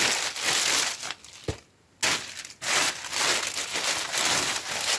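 Thin plastic carrier bag rustling and crinkling as eggplants are pulled out of it by hand, in irregular spells with a short pause about two seconds in.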